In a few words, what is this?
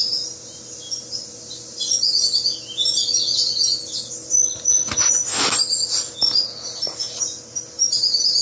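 bird song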